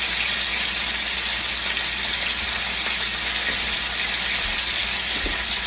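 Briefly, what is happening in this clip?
Thin steaks sizzling steadily in hot oil in a frying pan.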